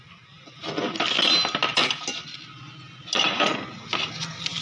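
Metal TV wall-mount brackets clinking and clattering as they are picked up and moved by hand, with sharp knocks about one and a half, two and three and a half seconds in.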